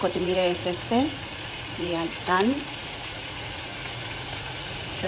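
Prawn curry in a masala gravy simmering and sizzling in a pot, a steady hiss. A woman's voice makes several short utterances in the first half.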